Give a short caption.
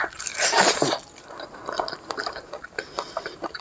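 Close-miked sounds of a person eating rice and curry by hand: wet chewing, biting and lip smacks.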